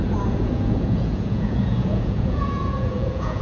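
Boeing 737 twin jet engines at takeoff thrust: a loud, steady low rumble that eases slightly as the airliner climbs away.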